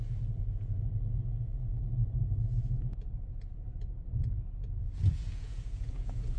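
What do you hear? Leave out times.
Car driving slowly, heard as a steady low rumble of engine and tyres, with a few small clicks and knocks.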